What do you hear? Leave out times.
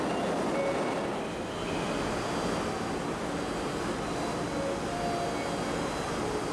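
JR East E231-series electric commuter train running, first a rhythmic low rumble.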